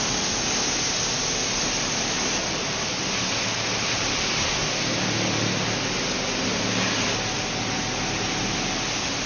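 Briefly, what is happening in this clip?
Steady noise of a plastic washing line at work: water pouring and splashing into the washing troughs over the running machinery's low hum.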